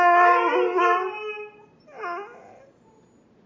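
Husky howling and "talking": one long drawn-out call that ends about one and a half seconds in, then one short call a moment later.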